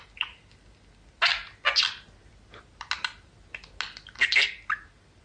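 Budgerigar chattering: clusters of short, scratchy, high chirps and warbles, with the loudest runs about one and a half seconds in and again around four to five seconds in.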